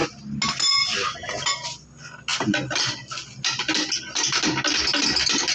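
Metal hand tools clinking against a stripped engine block, with short ringing strikes early on. About halfway in a rapid, continuous clicking begins as a wrench is worked on the flywheel bolts.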